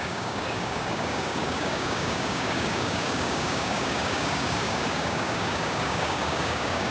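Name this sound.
rushing water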